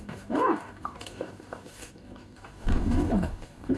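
A collie barking, once about half a second in and again, louder and deeper, around three seconds in.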